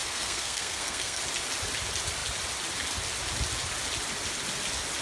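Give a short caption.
Heavy rainy-season downpour falling steadily on garden foliage, lawn and tiled paving, making an even hiss with occasional sharper drop ticks.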